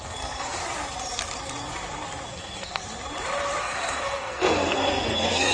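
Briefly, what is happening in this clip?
Traxxas Pro Scale winch's small electric motor whining as it reels in the line and drags a log.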